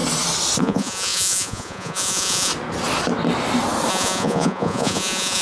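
Air hissing out of a punctured car tyre around a screw as the screw is worked out with multi-tool pliers. The hiss comes in several spurts with brief breaks, and there are a few sharp metal clicks from the pliers on the screw.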